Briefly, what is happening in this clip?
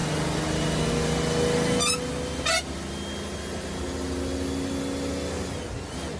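Bus horns honking repeatedly in long held blasts over the steady running of the bus engine and road noise, heard from inside the driver's cab at speed.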